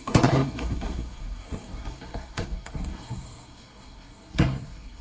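Wire whisk beating beer batter in a bowl, a rustling stir broken by several sharp clinks of the whisk against the bowl; the loudest clink comes near the end.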